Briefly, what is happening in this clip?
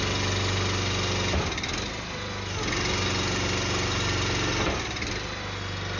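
Small petrol engine of a brick paving machine running steadily, driving its hydraulic pump.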